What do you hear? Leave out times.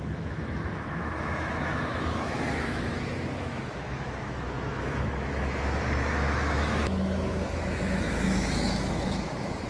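Highway traffic passing close by, cars and heavy trucks sweeping past one after another over a steady low rumble.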